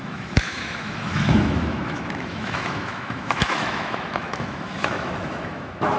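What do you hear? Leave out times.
Hockey skates scraping on rink ice, with sharp knocks of sticks striking pucks and pucks hitting goalie pads, four of them spread through.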